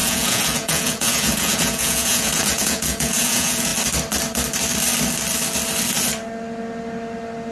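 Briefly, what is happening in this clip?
Lincoln Electric welder's arc crackling and sizzling in two welds.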